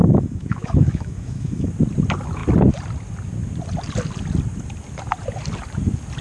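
Water lapping against a sit-on-top kayak's hull, with light wind on the microphone and a few short knocks and splashes. The loudest comes about two and a half seconds in.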